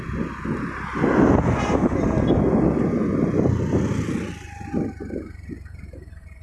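A motorcycle engine passing close by on the road, loud at first and fading away about four and a half seconds in.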